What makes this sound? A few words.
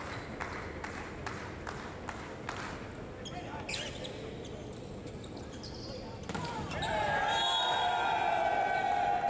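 volleyball game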